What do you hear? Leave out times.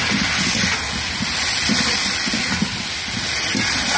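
Potatoes, onion and green capsicum sizzling in hot oil in a karahi, stirred with a metal flat spatula that scrapes against the pan.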